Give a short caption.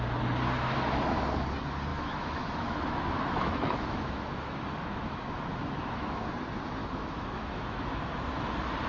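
City road traffic.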